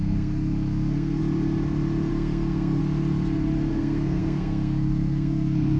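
Side-by-side UTV engine running at a steady, even speed as it drives along, heard from inside the open cab behind the seats.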